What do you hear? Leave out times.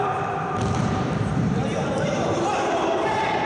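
Voices calling out in a large sports hall during a futsal game, with thuds of the ball being kicked and bouncing on the wooden floor.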